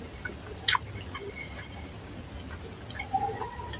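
Fingers mixing rice into fish curry and picking at the fish on a plate: faint soft wet squishes and small clicks, with one sharper click about a second in.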